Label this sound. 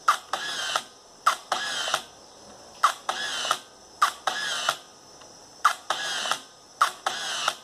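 film camera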